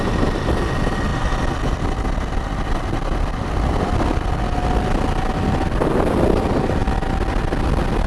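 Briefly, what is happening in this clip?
Royal Enfield Interceptor 650's parallel-twin engine running steadily at cruising speed, mixed with loud wind rushing over the microphone.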